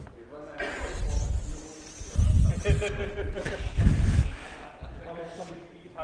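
Indistinct, low speech in a lecture hall, with two low thumps about two and three and a half seconds in.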